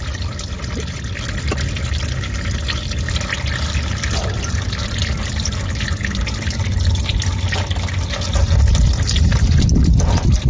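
Used engine oil, mixed with engine flush, trickling in several thin streams from a car's oil pan drain hole as it drains. Wind buffets the microphone with low rumbling gusts that grow louder near the end.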